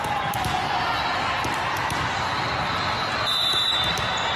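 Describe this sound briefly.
Indoor multi-court volleyball hall ambience.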